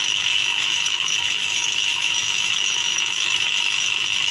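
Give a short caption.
High-voltage AC plasma arc between two tin electrodes at the water's surface, crackling steadily as it makes colloidal tin.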